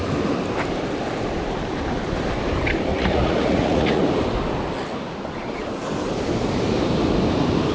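Small surf breaking and washing up a sand beach, swelling louder about four seconds in and again near the end, with wind buffeting the microphone.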